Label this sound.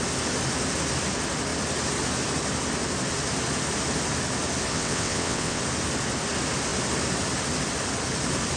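hiss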